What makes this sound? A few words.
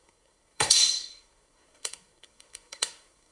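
air rifle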